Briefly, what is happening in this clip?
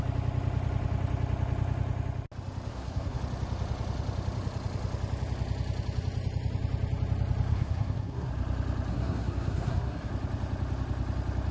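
Ditch Witch RT40 trencher's diesel engine running steadily.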